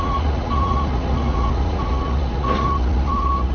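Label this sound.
reversing alarm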